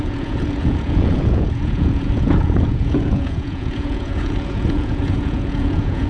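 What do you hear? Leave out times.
Wind and road rumble on the microphone of a camera riding on a moving bicycle.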